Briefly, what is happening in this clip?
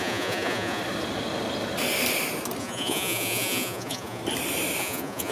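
Blue silicone adaptor being worked by hand onto a corrugated plastic air-intake hose: rubbing and scuffing in a few short bursts, with light clicks.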